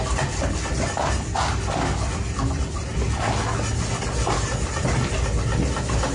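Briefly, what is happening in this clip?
Wire whisk scraping and clicking against a stainless steel pot as it stirs béchamel (white sauce).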